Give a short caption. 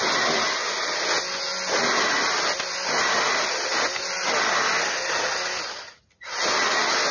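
Worx WG324E 20 V cordless pruning saw running and cutting a branch into short pieces.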